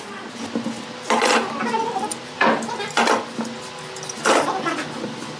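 Steel F-style bar clamps clanking as they are handled and set down: about five sharp metal knocks, a second or so apart, the loudest about a second in.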